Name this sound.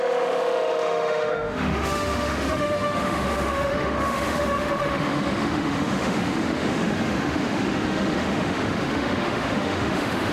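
freight train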